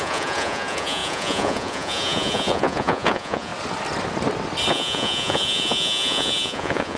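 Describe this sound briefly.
Wind buffeting the microphone over a loud, continuous outdoor din.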